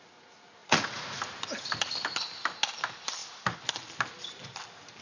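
Table tennis rally: about a second of near silence, then the serve and a fast exchange of sharp, quick clicks as the plastic ball strikes the bats and the table.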